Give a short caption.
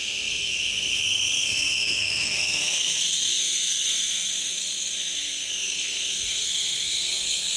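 Trenord electric train pulling into the platform.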